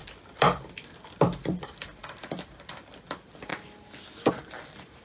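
A dried acrylic paint skin being peeled up by hand: a series of sharp sticky snaps and crackles as it comes away from the surface, the loudest about half a second in.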